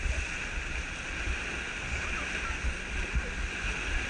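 Water rushing and splashing around a banana boat towed at speed, a steady hiss with wind buffeting the action camera's microphone in low, uneven gusts.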